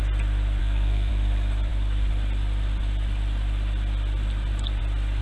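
A loud, steady low hum with a faint hiss over it.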